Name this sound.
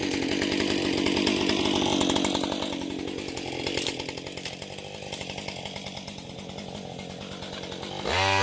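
chainsaw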